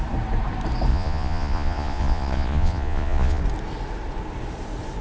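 Road and engine noise of a car driving in traffic, heard from inside the moving car: a steady low rumble.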